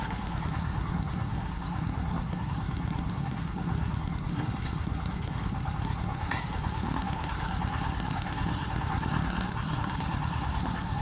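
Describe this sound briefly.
A small engine running steadily with an even, rapid pulse and no change in speed, with a few faint ticks over it.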